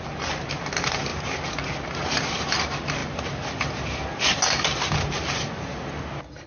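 Hands rolling and pressing soft dough on a floured metal plate: a soft rubbing with a few light knocks against the plate, the loudest about four and a half seconds in. The sound stops abruptly just before the end.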